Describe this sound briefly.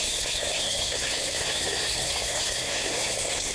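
Tap water running steadily from an outdoor spigot and splashing over gloved hands and a wheel bearing, rinsing the degreaser out of the bearing.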